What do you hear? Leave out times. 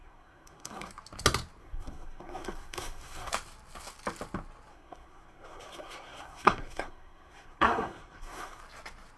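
Plastic shrink wrap tearing and crinkling as a sealed trading-card box is opened. Scattered clicks and knocks come from the box and hard plastic card cases being handled on a table.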